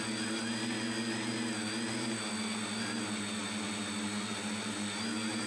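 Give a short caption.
Brushless electric motors and propellers of an RC tricopter, heard from a phone mounted on the craft. After two short beeps.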